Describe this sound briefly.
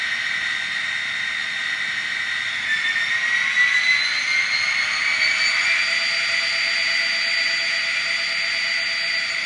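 Sound decoder in an Intermountain N scale Burlington Northern SD40-2 model locomotive playing diesel engine sound through its small speaker.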